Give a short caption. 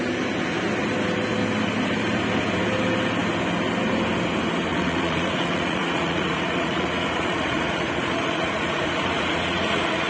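Diesel engine of a loaded Mitsubishi cargo truck running with a steady drone as the truck climbs slowly up a steep grade.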